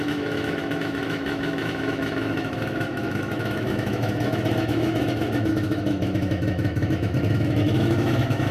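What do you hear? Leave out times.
1996 Polaris Ultra 680 snowmobile's three-cylinder two-stroke engine, fitted with aftermarket SLP pipes, running steadily. Its pitch rises and falls a little a few times, with slight revving.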